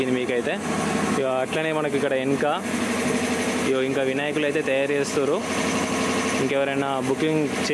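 A person's voice in phrases of a second or so, over a steady low hum.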